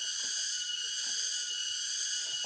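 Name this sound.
insects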